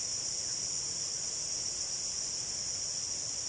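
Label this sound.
insects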